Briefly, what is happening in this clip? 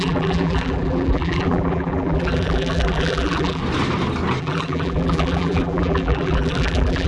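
Metal clanking and rattling continuously, dense knocks over a steady low mechanical drone, loud throughout.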